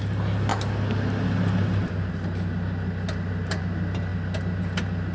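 Light, irregular clicks and ticks, roughly one every half-second to second, over a steady low hum.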